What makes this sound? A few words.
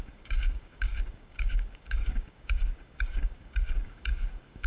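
footsteps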